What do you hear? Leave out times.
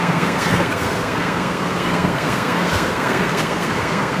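Food packing line running: a vertical form-fill-seal packaging machine and its belt conveyors giving a steady mechanical noise, with a low hum that cuts in and out in short spells and a few faint clicks.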